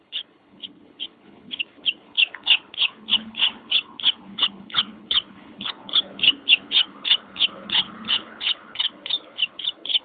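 Swallow nestling cheeping: short high calls, a few at first, then a steady run of about four a second from about two seconds in. The rapid cheeping with the beak gaping is a nestling begging for food.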